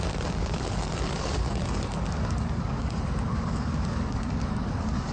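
Big Fireworks 'Lost World' (BF2517) firework fountain burning: a steady hissing spray of sparks with dense, rapid crackling.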